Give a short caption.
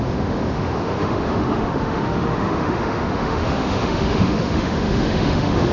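Ocean surf breaking and washing up a sandy beach, a steady rush with a couple of louder surges of spray, mixed with wind buffeting the microphone.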